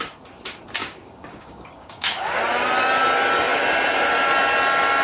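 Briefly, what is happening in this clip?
A few light handling knocks.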